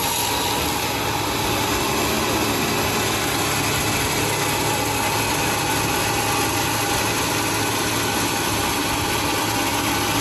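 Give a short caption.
Homemade bandsaw sawmill cutting through a large teak log: steady motor noise and blade hiss running on without a break.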